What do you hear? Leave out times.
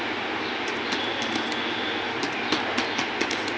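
Computer keyboard being typed on in short, irregular runs of faint key clicks over a steady background hiss.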